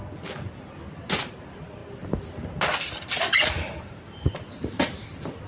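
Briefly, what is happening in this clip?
Kittens scuffling and pouncing on a string toy on a concrete floor: soft, irregular scratchy rustles and scrapes from claws, paws and the toy, coming in clusters with quiet gaps between.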